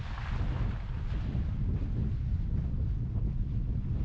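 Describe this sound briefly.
Wind buffeting the microphone of a camera mounted on the outside of a moving vehicle: a dense low rumble that swells and eases.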